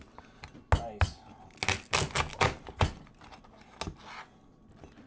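A large knife chopping lengthwise through raw lobster tail shells onto a wooden cutting board. About eight sharp, irregular knocks and cracks, most of them bunched together in the middle.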